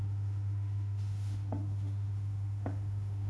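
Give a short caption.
Clay pot of soup simmering on the stove under a loud, steady low hum.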